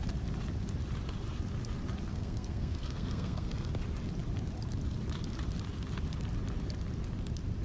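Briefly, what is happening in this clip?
Wood fire crackling, with frequent sharp pops and snaps over a steady low rumble.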